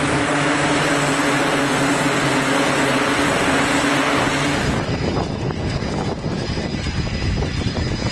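Jet engine noise on an aircraft carrier flight deck: a loud, steady rush with a held hum beneath it. About halfway through it changes abruptly to a rougher, thinner noise with scattered knocks.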